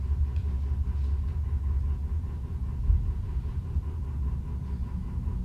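Steady low mechanical hum, like a running fan or air handler, with a faint thin whine above it and no distinct handling sounds standing out.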